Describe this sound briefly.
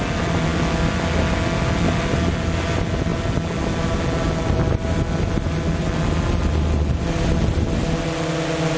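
DJI Phantom FC40 quadcopter's motors and propellers humming steadily in flight, with a thin high whine alongside.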